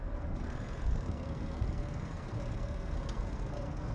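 Low, uneven rumble of wind and rolling noise on a bicycle-mounted camera's microphone as the bike crosses a steel footbridge, with a faint steady hum and a few light clicks.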